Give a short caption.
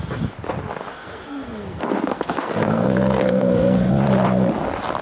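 Gray wolf growling.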